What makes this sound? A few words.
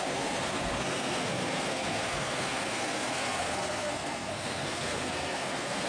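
ocean surf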